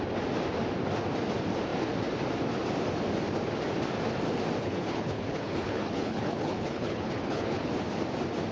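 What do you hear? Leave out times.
Subway train crossing the Manhattan Bridge's steel deck overhead, heard from beneath as a steady, unbroken rattle and rumble of wheels and steelwork.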